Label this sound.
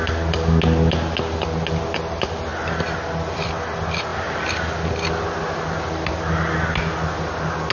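hatchet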